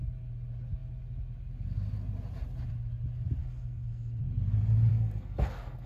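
2003 Toyota 4Runner's 4.7-litre V8 running at low revs while crawling over rock, then revving harder in two short pushes under load about two-thirds of the way in and near the end. A brief sharp knock falls between the two pushes.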